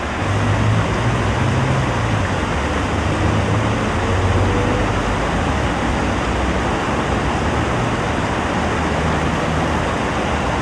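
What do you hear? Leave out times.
Water splashing steadily as it cascades in sheets over the tiers of a large fountain into its basin, with a low rumble of road traffic rising and falling now and then.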